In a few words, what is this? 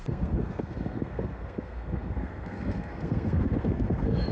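wind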